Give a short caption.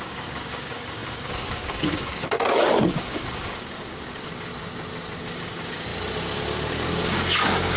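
Ford Transit Connect's engine running steadily with a few brief surges as the van is driven up onto wheel ramps.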